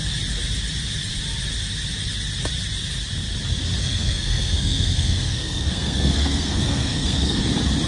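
Steady chorus of insects, an even high-pitched drone, with some low rumble underneath that grows a little in the second half.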